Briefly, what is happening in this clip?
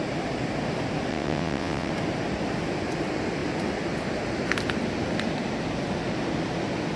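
Steady rush of a fast-flowing river, an even noise without change.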